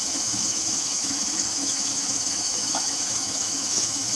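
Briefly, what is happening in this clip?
Water running steadily into a stainless-steel kitchen sink.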